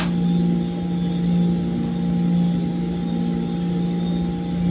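A steady low hum, with a short swish near the start as a Felicia Leatherwood detangling brush is pulled through a section of hair, and a couple of fainter swishes later.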